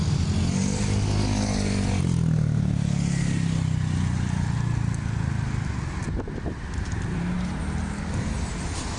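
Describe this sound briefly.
Road traffic noise: motor vehicle engines and tyres running continuously.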